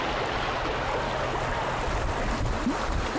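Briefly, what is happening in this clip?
Steady rush of shallow creek water running over sand into the lake.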